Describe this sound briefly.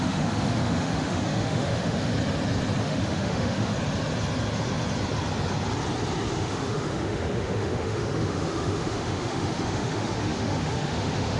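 River floodwater pouring over the crest of a low dam and churning into white water below: a steady, loud rush.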